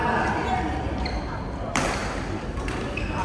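Badminton racket hitting a shuttlecock twice, about two seconds apart, sharp cracks during a rally, over a background of voices in the hall.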